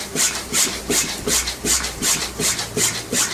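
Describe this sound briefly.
Bicycle floor pump inflating a mountain bike tyre.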